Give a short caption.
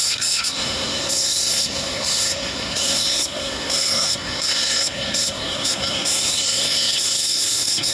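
Corded angle grinder grinding the steel of a disk harrow's frame, its harsh grinding noise coming and going in short stretches as the disc is pressed on and eased off, over the steady hum of the running motor.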